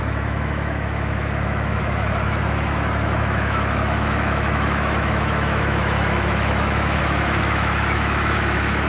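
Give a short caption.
SAME Minitauro 50 tractor's diesel engine running steadily under load as it pulls a plough through the ground.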